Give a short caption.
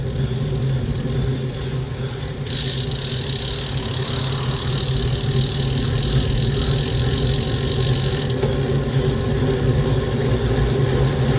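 Riding noise picked up by a bicycle-mounted camera: a steady rumble of tyres on the road and wind, with a low hum and a light rattle.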